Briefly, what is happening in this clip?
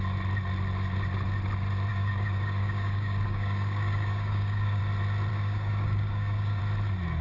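Single-cylinder quad-bike (ATV) engine running hard at steady revs, easing off and picking back up several times as it climbs a gravel track.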